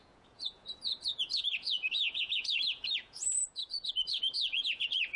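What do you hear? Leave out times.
Male house finch singing.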